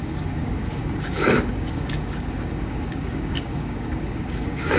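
Two short slurps of tom yum ramen, about one and a half seconds in and again near the end, over a steady low background hum.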